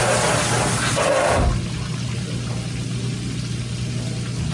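Kitchen tap running into the sink, growing louder for a moment before it is shut off about one and a half seconds in. After that, shrimp frying in a skillet of oil sizzle quietly.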